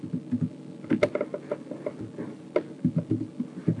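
Typing on a computer keyboard: irregular key clicks, with a few louder strikes.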